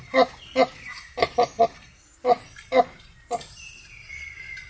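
Nursing sow grunting in a quick series of short, evenly paced grunts, about two or three a second, stopping about three and a half seconds in. This is the rhythmic grunting a sow makes while her piglets suckle.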